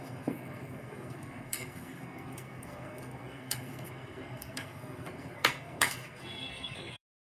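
Spoon and fork clicking against plates and a small bowl while eating, a few sharp clinks over a steady low hum, the two loudest close together about six seconds in. The sound cuts out completely near the end.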